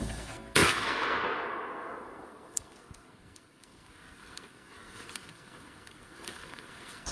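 A single gunshot from a hunting gun about half a second in, echoing through the forest and dying away over a couple of seconds, with a few faint clicks after it.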